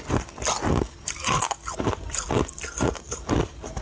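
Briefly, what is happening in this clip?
Frozen matcha ice cubes being bitten and chewed: a continuous run of crunches and cracks as the ice breaks between the teeth.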